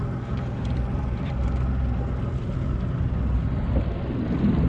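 Outboard motor of a small boat running steadily at low speed, a continuous low hum.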